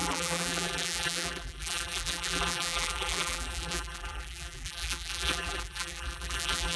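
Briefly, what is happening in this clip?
A thin plastic bag crinkling and rustling as it is handled, twisted and pulled, in an irregular run of crackles.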